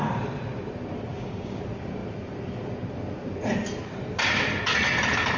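Iron weight plates clanking against the barbell sleeve and each other as they are slid off and handled. There is a run of sharp metallic clanks, starting a little past halfway, with the loudest clank near the end.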